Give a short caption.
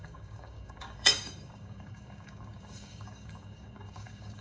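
Cooking pot sounds over a steady low hum.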